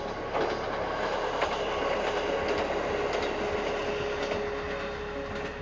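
Single-car diesel railcar passing onto a steel girder railway bridge, its wheels clattering over the rail joints amid a steady rushing noise. The sound cuts off suddenly near the end.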